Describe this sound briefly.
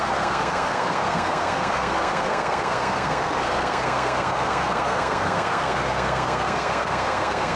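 Steady, even rushing noise with no distinct events.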